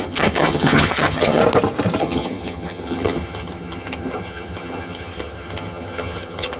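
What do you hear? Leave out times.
Passenger lift in motion. A cluster of sharp clicks and knocks.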